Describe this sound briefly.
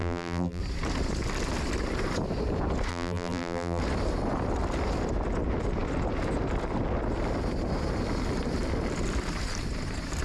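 Enduro motorcycle engine running under way, mixed with heavy wind noise on the microphone.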